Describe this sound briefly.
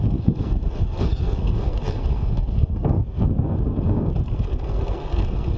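Cyclocross bike ridden hard over rough dirt and grass, the frame and components rattling and knocking over bumps, with wind buffeting the microphone.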